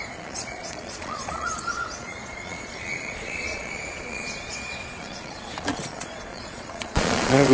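Birds calling faintly over a steady outdoor background. There are short high chirps, a quick run of rising notes, then a long thin whistled note. Near the end comes a sudden rush of wind noise.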